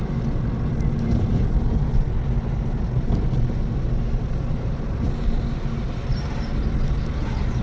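Steady low rumble heard inside a moving car's cabin: road and engine noise while driving.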